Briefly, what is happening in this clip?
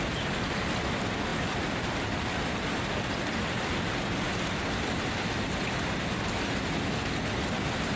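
Steady rain falling on a wet surface.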